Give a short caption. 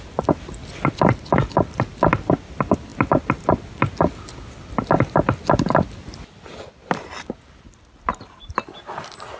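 Hands slapping and patting a ball of raw ground beef into a burger patty.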